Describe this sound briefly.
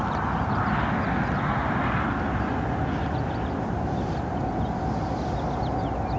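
BNSF double-stack intermodal freight train led by GE diesel locomotives approaching from far off: a low rumble with a steady hum that grows gradually louder as it nears.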